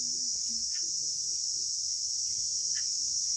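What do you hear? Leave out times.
Steady, unbroken high chirring of a cricket chorus.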